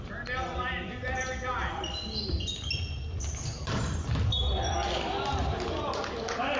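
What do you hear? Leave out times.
Volleyball match in a school gym: sharp slaps of the ball being served, hit and bouncing off the hardwood, mixed with shouting players and spectators and a few short high squeaks, all echoing in the hall.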